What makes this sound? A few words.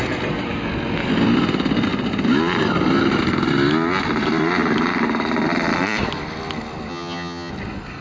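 dirt bike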